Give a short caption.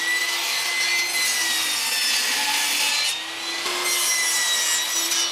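Ryobi portable table saw running and ripping a wooden board, a steady high motor whine over the rasp of the blade in the wood. The whine wavers slightly in pitch through the cut.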